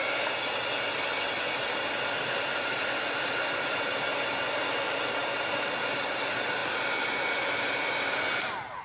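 Handheld craft heat gun blowing hot air over freshly applied chalk paste to dry it: a steady fan whir with a high whine. It switches on just after the start and is switched off about eight and a half seconds in, its pitch falling as the motor winds down.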